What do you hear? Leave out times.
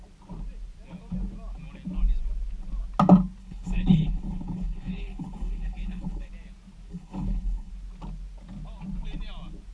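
Water slapping against a small boat's hull.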